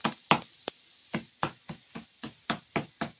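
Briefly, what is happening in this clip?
Large chef's knife chopping roasted tomatoes on a maguey leaf (penca).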